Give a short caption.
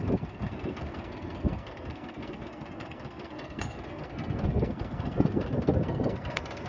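John Deere 60's two-cylinder engine running with a pulsing beat.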